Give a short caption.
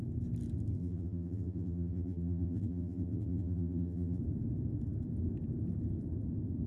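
Steady low rumble of road and engine noise heard from inside a car's cabin while it cruises on a paved road.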